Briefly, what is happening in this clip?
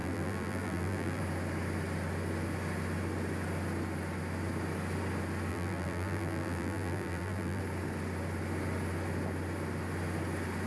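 A riverboat's diesel engine running steadily under way, a constant low drone, mixed with the rush of the wake along the hull.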